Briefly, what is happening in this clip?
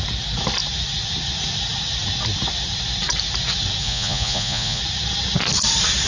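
Steady high insect drone in forest ambience, with a constant high whine throughout.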